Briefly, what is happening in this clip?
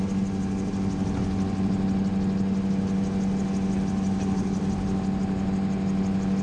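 Gyroplane engine and propeller running steadily in flight, a loud constant drone with rushing air noise.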